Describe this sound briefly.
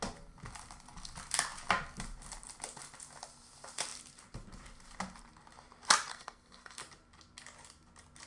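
Trading-card box and packs being handled and unpacked: irregular crinkling and rustling of wrappers and cardboard, with scattered sharp taps and clicks as packs are set down.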